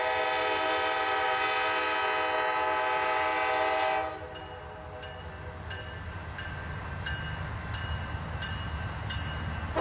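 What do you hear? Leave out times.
Diesel locomotive's multi-chime air horn sounding two long blasts for a grade crossing.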